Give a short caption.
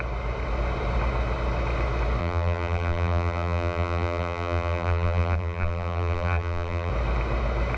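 Steady drone of a Pipistrel Virus light aircraft's Rotax 912 four-cylinder engine and propeller, heard from the cockpit, dipping briefly in loudness a few times.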